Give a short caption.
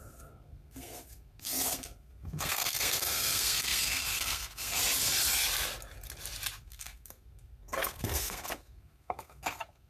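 Hands handling a lubricated latex condom on a banana and its foil wrapper: rustling, rubbing and crinkling.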